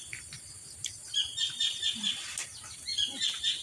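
Birds chirping in short repeated runs, with a few sharp clicks and soft mouth sounds from someone eating.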